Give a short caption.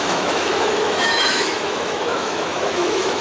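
Loaded covered hopper cars of a freight train rolling past steadily, with a continuous rumble of wheels on rail and irregular sharp clacks as the wheels cross the rail joints and the road crossing.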